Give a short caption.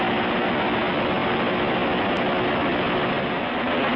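MTU V20 four-stroke turbocharged marine diesel engine running steadily in its engine room: a loud, even drone with a steady low engine note.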